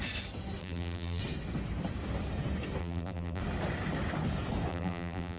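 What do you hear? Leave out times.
Freight train's steel coil cars and boxcars rolling past close by: a steady rumble and clatter of steel wheels on rail.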